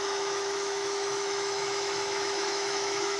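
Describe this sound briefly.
Home-built PIC-controlled stepper-motor coil winder running at a steady speed, winding fine enamelled copper wire onto a bobbin. It makes a steady mechanical whine with one clear constant tone over an even hiss.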